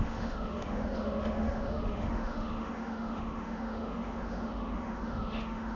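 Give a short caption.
A steady low motor hum over a rumble.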